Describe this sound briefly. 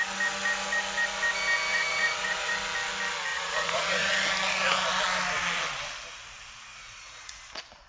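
Small quadcopter drone's propellers whining as it hovers and manoeuvres low, the pitch shifting up and down several times.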